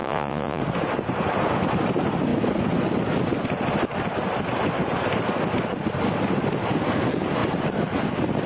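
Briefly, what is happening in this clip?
Steady wind rushing over the camcorder microphone, mixed with the road noise of a vehicle driving.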